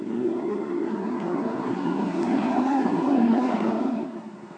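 Motorcycle engine passing by, growing louder to a peak about three and a half seconds in, then falling away quickly just after four seconds.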